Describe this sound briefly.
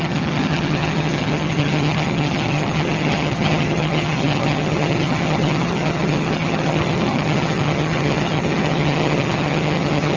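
Sawmill band saw running: a loud steady hiss over a low motor hum.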